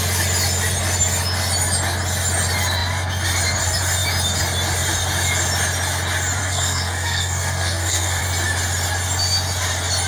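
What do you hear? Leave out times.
Crawler tractor's diesel engine running steadily under load as it drags a deep plow through the soil, with metallic squealing from its steel tracks over a constant low drone.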